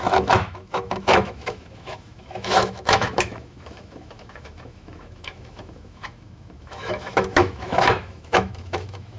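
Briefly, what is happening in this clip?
Handling sounds of a copper water distribution unit being bent by hand and set back against a stone fountain face.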